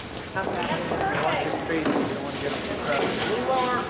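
Indistinct voices of several people talking in a large room, starting about half a second in; no words can be made out.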